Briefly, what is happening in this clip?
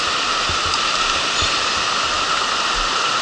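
Mountain stream running over a shallow rocky riffle: a steady rush of water.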